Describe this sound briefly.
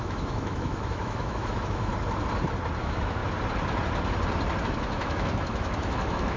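Volvo FE6 5.5-litre inline-six turbo diesel truck engine running at idle, a steady low diesel rumble.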